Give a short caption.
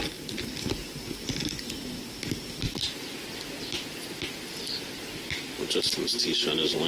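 Golf driver striking a ball off the tee.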